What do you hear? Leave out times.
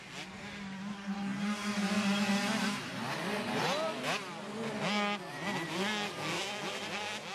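A pack of small children's motocross bikes racing, their engines revving up and down as they pass, with many overlapping rising and falling whines over a steady drone.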